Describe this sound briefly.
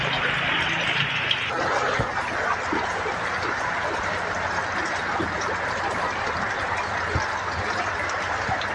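Rushing floodwater: a steady wash of running water that changes in tone at each cut of the footage.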